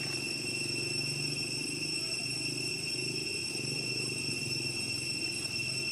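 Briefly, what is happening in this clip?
Steady high-pitched drone of forest insects.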